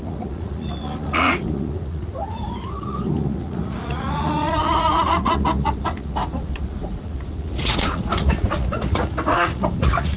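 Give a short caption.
A hen clucking and squabbling with a duck on its nest: a few short calls.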